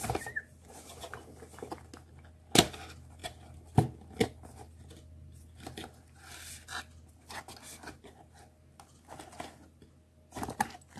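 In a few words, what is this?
plastic wrap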